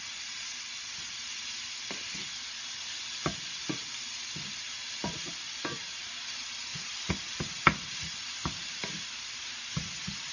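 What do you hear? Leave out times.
Grated cauliflower and onions sizzling in butter in a cast-iron skillet while a wooden spatula stirs and turns them, knocking and scraping against the pan now and then.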